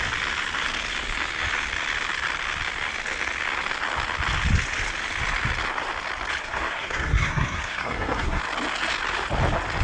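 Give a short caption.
Steady crackling hiss of bicycle tyres rolling over snow and ice, with occasional low thumps.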